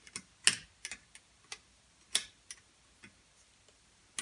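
Irregular sharp metallic clicks and taps, about a dozen, two of them louder, as a tool picks at sticky valve collets on a compressed valve spring in a 1969 MGB cylinder head.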